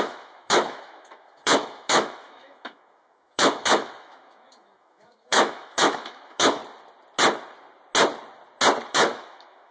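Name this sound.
pistol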